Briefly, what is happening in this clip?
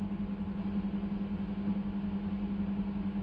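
Cincinnati milling machine running steadily: a constant mechanical hum with one strong low tone.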